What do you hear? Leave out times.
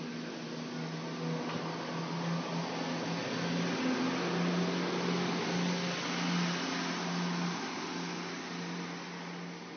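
Class 170 Turbostar diesel multiple unit pulling away.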